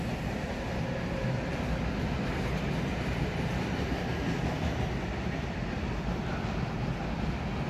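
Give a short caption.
Freight train hauled by an electric locomotive rolling past, a steady noise of wheels on the rails with no let-up.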